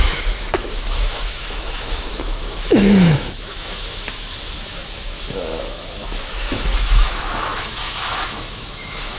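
A steady hiss, with a short voice-like sound about three seconds in.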